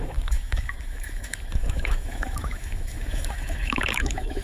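Seawater sloshing and gurgling around a camera held just under the surface as a racehorse wades through the shallows, with scattered knocks and a louder splash about three and a half seconds in.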